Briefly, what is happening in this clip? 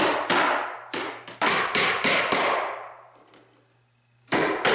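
Claw hammer driving the nails of carpet tack strip down into a wooden plank floor: sharp blows with a brief ring after each, in four quick runs of a few strikes with short pauses between.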